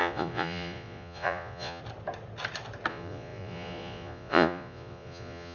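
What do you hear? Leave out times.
Hands handling wiring and small plastic connectors in a UTV's headlight housing: a string of small clicks, taps and rustles.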